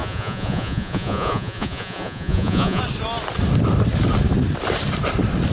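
Wind rumbling on the microphone outdoors, with a brief faint voice about two and a half seconds in.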